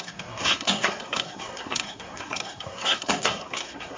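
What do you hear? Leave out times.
1910 Blackstone oil engine running steadily, its governor recently sorted: a continuous rapid mechanical clatter of clicks and knocks.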